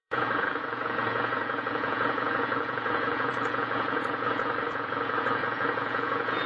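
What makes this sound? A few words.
vehicle engine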